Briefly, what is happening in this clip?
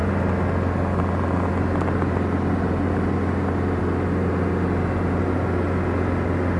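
Mercedes-Benz 240D (W115) with its 2.4-litre four-cylinder diesel running at a steady cruise, heard from inside the cabin. A constant low drone blends with tyre and road noise and does not change throughout.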